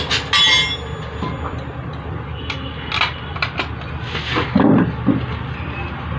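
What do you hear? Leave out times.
Metal parts of a Maruti car alternator clinking and scraping as its housing is handled and taken apart.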